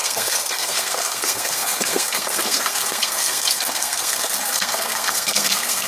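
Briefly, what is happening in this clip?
Freshly fried chicken pieces crackling and sizzling faintly on a perforated metal draining tray.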